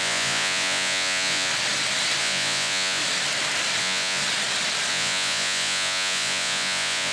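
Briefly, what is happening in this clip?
Märklin model freight train rolling past close by.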